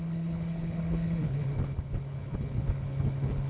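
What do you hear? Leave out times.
Motorcycle engine heard from the riding bike, pulling steadily through the gears.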